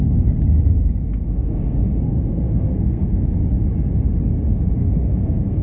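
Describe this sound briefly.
Steady low rumble of an Airbus A320 cabin in flight, the engine and airflow noise heard from inside at a window seat over the wing.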